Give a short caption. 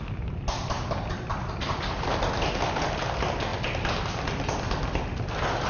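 A small audience clapping.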